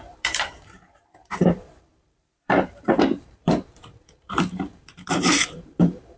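Metal and plastic parts of a Bosch angle grinder clicking, knocking and scraping as it is taken apart by hand: the gear head comes off and the armature is slid out of the motor housing. About nine sharp knocks and clicks come in irregular groups.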